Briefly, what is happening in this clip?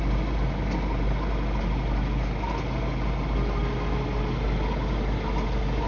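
Tractor engine idling steadily.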